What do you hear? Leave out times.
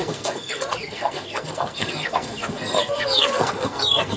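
Poultry calling: chickens clucking among many short, high, falling peeps of young birds.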